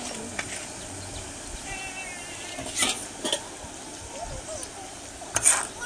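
Fish curry bubbling at a rolling boil in a metal pot, with a metal ladle stirring it and knocking against the pot a few times, the loudest knocks near the end.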